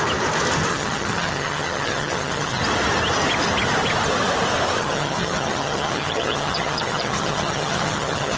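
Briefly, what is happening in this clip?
Muddy floodwater from heavy rain rushing down a hillside channel: a steady rushing noise, with a few faint high chirps now and then.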